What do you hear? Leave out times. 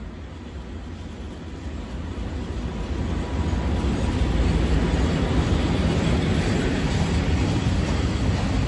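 Freight train of tank wagons passing through a station.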